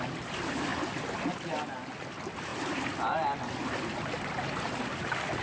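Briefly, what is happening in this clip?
Pool water sloshing and splashing continuously as children kick mermaid tails in the shallows at the pool's edge.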